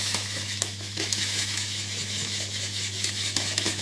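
Brown sugar pouring from its bag into a glass mixing bowl: a steady hiss of falling granules, dotted with small crackles.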